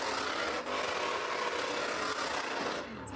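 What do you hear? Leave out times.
Pickup truck doing a burnout: tyres spinning and screeching on the pavement under a hard-revving engine.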